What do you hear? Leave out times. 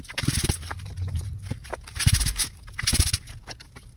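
Irregular paper rustling and rubbing as loose oil-soaked book pages are lifted and shifted, and a tissue wipes excess mineral oil off them, with scattered small taps and handling clicks.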